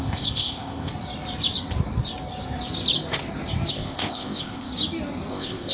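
Small birds chirping: short high chirps repeating about twice a second.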